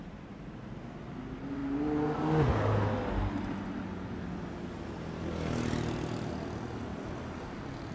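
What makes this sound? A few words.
sports car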